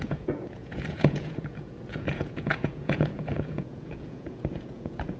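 Funfetti cake batter being stirred by hand in a clear plastic container, the utensil clicking and scraping against the plastic in quick strokes, several a second. The strokes grow sparser and softer in the second half.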